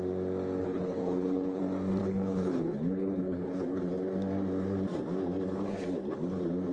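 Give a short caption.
Toro battery lawnmower's motor and spinning blade humming steadily as it is pushed through long, thick grass.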